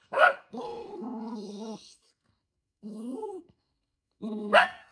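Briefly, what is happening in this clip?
Toy poodle growling angrily at having socks put on its paws.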